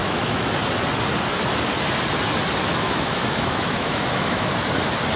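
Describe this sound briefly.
Floodwater of the swollen Cagayan River rushing: a steady, even noise that does not change.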